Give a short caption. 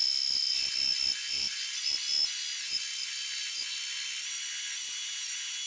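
Grizzly G4003G metal lathe running, with its turning tool cutting a metal workpiece in the spinning chuck: a steady high-pitched whine and hiss.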